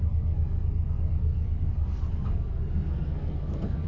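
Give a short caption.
MAN TGA 26.350 tipper truck's six-cylinder diesel engine idling steadily in neutral.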